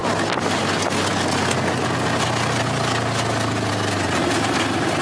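Polaris RZR 900 side-by-side's twin-cylinder engine running steadily, its note stepping up higher about four seconds in.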